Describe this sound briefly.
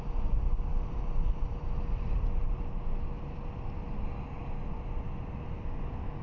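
Heavy low wind rumble on the microphone, with a faint steady whine from a Minn Kota Ultrex trolling motor running at speed 6 as it drives the boat in circles for compass calibration.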